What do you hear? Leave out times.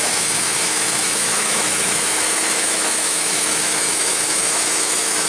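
Wood-Mizer LT15 band sawmill cutting a white oak log: its gas engine runs steadily under load as the band blade saws through the wood.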